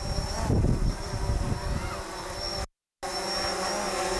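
DJI quadcopter drone flying overhead, its propellers giving a steady buzzing hum with a thin high whine. The sound cuts out completely for a moment about three seconds in.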